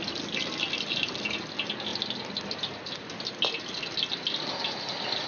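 Hot oil sizzling and crackling in a wok as a metal ladle spreads it around; the sizzle starts suddenly and goes on as a dense crackle, with one sharper click about three and a half seconds in.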